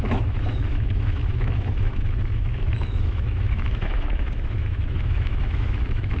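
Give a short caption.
Mountain bike riding along a trail: the tyres give a steady crackling crunch over the path surface, with small rattles and a low wind rumble on the microphone throughout.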